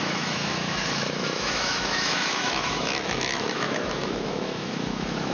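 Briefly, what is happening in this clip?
Several motorcycle engines running together as a group ride moves along, a steady drone.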